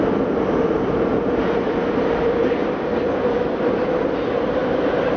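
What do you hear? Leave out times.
An 81-717.5 metro car running through a tunnel, heard from inside the car: wheel and track rumble with a steady whine from the traction drive. The whine sinks slightly in pitch.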